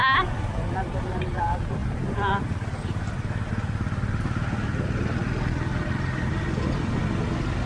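Motorcycle engine running steadily as the bike rides along, with wind and road noise on the microphone.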